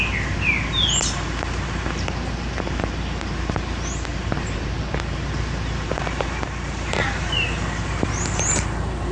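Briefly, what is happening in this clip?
Green-winged saltator (trinca-ferro) singing from a treetop: short whistled notes and slurred chirps come in loose runs, with a few sharp clicks between them.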